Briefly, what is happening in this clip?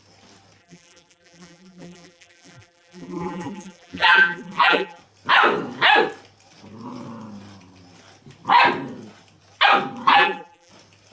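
Eight-week-old Doberman puppy barking: about fifteen short, sharp barks in ones, twos and threes with pauses between, and a few quieter low growls in the gaps.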